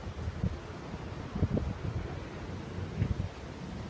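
Wind buffeting the phone's microphone, with a rustle of wind through leaves and a few soft thumps.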